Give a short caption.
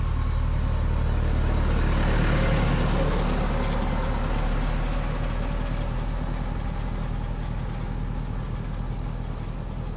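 Several tractor engines running as the tractors drive past one after another, each swelling louder as it goes by close.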